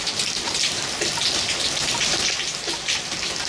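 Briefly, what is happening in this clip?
Heavy thunderstorm downpour: a steady hiss of rain with many sharp individual drop hits close by.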